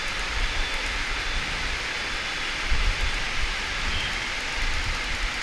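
Steady hiss with a low rumble underneath: background noise picked up by the recording microphone between the narrator's words.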